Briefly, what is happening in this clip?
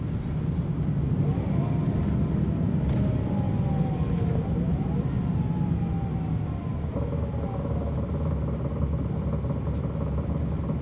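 Cummins ISL9 diesel engine of a NABI 40-SFW transit bus heard from on board, running with a steady low drone.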